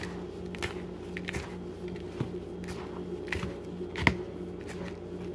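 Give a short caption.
A hand stirring and rubbing a dry flour mixture in a plastic bowl.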